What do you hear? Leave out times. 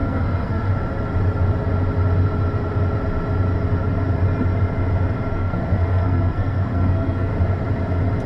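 Cockpit aural warning tones in a Beechcraft Premier I jet: three short beeps.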